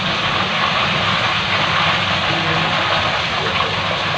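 Chicken pieces frying in hot oil in a wok: a steady, even sizzle.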